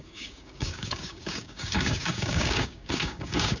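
Packaging being handled in a cardboard box: a foam sheet lifted off plastic-wrapped packing, giving irregular rustling and scraping with a few light knocks, louder in the second half.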